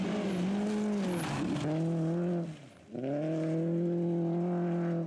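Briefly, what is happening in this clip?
Classic Volvo saloon rally cars driven flat out on gravel, their engines revving hard, with the pitch climbing and dropping over and over through gear changes and corners. The sound breaks off abruptly several times where one passage gives way to another.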